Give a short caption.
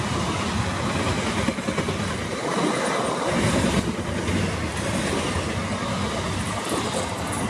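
Indian Railways passenger coaches rushing past at speed, a steady loud rolling rumble with wheels clattering over the track.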